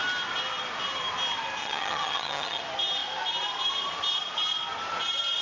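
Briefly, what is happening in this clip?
Police siren wailing.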